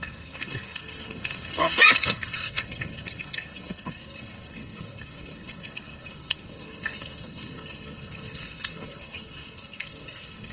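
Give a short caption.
A dog barking in short clusters of one to three barks, several times over, with quiet gaps between.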